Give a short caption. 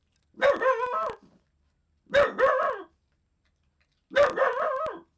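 A small young dog barking in a guarding, alarm way at someone in the yard.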